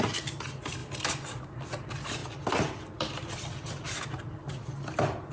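A mini tripod being slid out of its cardboard box: rustling and scraping of the packaging with a few sharp knocks, the loudest about two and a half seconds in and again near the end, over a low steady hum.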